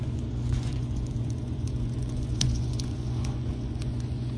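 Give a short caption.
Clear plastic film being slowly peeled off a plastic prep mat, giving off scattered small clicks and crackles as the adhesive lets go, a few of them louder. A steady low hum runs underneath.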